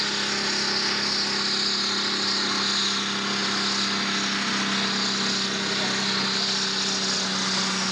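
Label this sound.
tractor engine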